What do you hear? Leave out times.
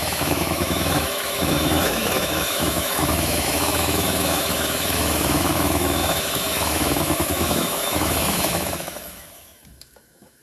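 Electric hand mixer running steadily, its beaters whipping a heavy-cream mixture in a pot.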